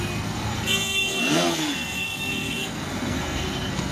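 Traffic heard from inside a moving auto-rickshaw: the rickshaw's engine running under steady road noise. A vehicle horn sounds for about two seconds, starting about a second in.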